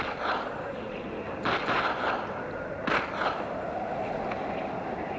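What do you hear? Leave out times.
Rifle shots fired at will, about two dozen single reports and quick clusters at irregular intervals, over a continuous background din that swells and fades.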